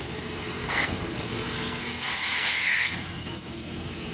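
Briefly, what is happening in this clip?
Car-wash pressure-washer wand spraying high-pressure water against a car's window and mirror: a loud, steady hiss with a steady hum underneath.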